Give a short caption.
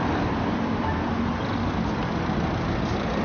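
A red London double-decker city bus driving along a street, its engine running steadily under road and traffic noise.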